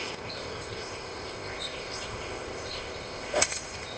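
Golf club striking a ball in a full swing: one sharp, loud click about three and a half seconds in, over steady bird chirping.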